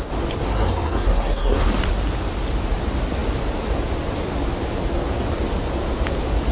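High, thin hazel grouse whistling: one long, piercing whistle with a few breaks and small rises, ending in short notes by about two seconds in. Fainter short whistles follow about four seconds in and near the end.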